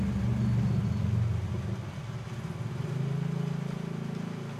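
A steady low rumble like a running motor, its pitch wavering up and down in the second half.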